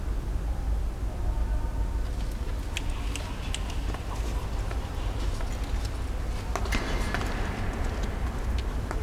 Mariánský Týnec monastery, Kralovice, Czechia - chapel ambience
Ambience inside the magnificent chapel of the monastery. Recorded during the 'Architecture of the Senses' seminar organized by the Agosto Foundation.